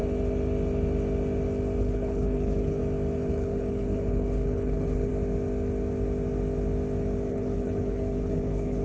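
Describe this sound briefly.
Aquarium aeration running steadily: an air pump hums with a constant tone while air bubbles up through the tank.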